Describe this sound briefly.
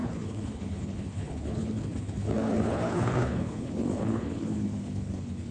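Motorcycle engines idling with a steady low hum, revved up several times, each rev rising and falling in pitch.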